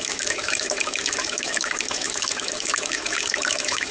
Saint-Cierge-la-Serre, France - Small stream
In an underground mine and just near the entrance, a small stream makes a soft sound.
23 April 2016, ~13:00